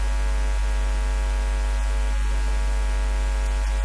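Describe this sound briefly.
Steady electrical mains hum, pitched at about 50 Hz with a dense stack of evenly spaced overtones. No voices are heard over it.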